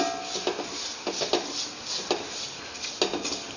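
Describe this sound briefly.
Perforated steel spoon scraping and knocking against an aluminium kadai in repeated, uneven strokes, some with a brief metallic ring, as dry-roasted grated coconut and spice powders are stirred to cook off the spices' raw smell.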